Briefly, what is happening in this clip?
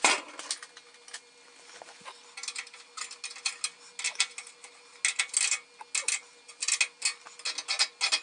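Ratchet wrench clicking in quick runs of sharp metallic ticks as bolts on a steel forge frame are tightened.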